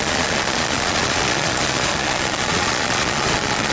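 Steady road traffic noise on a busy street, with a low hum of car engines beneath it.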